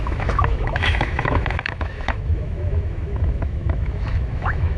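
Bass splashing in the water as it is released off the side of a dock: a quick run of sharp splashes between about half a second and two seconds in, over a steady low rumble.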